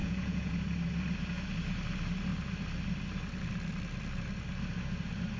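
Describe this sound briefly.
Ikarus C42B ultralight's engine and propeller droning steadily, heard from inside the cockpit with wind rush, through final approach and landing.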